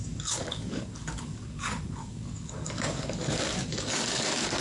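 Packaging of a cracker box crinkling as a hand rummages inside it: faint scattered ticks at first, then steadier, louder rustling from about four seconds in.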